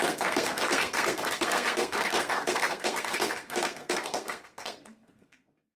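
Audience applauding, the clapping thinning out and fading away about five seconds in.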